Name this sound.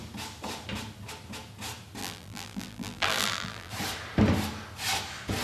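paintbrush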